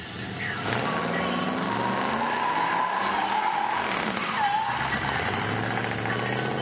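1996 Chevrolet Impala SS's 5.7-litre LT1 V8 revving hard while the rear tyres spin and squeal through a donut. The squeal starts about half a second in, wavers in pitch, and cuts off suddenly at the end.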